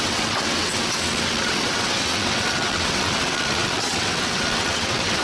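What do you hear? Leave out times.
Steady, loud roar of even noise with no rhythm or pitch: the background din of an industrial shop floor.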